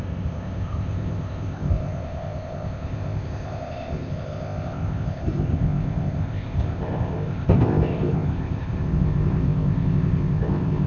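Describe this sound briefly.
Cabin running sound of a JR West 207 series electric commuter train with Toshiba IGBT inverter at speed: steady rail and wheel noise.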